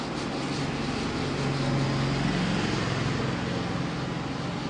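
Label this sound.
massage brush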